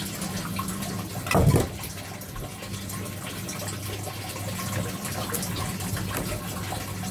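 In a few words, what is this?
hiss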